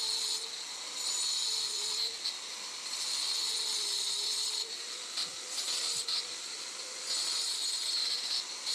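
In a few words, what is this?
power tool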